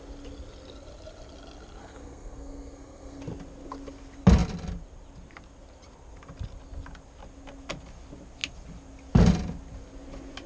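Chainsaw fuel being poured from a combination can into a Stihl chainsaw, with a faint filling tone that rises in pitch and stops about two seconds in. Then two loud thunks about five seconds apart, with small clicks in between, as the can and saw are handled on the car's metal tailgate.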